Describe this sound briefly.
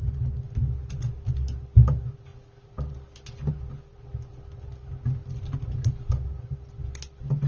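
Small handling sounds from squeezing and capping plastic acrylic paint tubes and working paint on a plate with a toothpick: scattered light clicks and taps.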